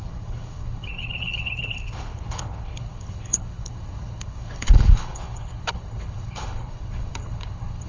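Birds feeding on a platform seed feeder: sharp clicks and taps of bills and feet on the seed tray, a short rapid bird trill about half a second in, and one loud thump about four and a half seconds in as a bird moves on the feeder.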